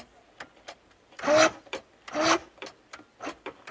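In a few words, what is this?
outboard starter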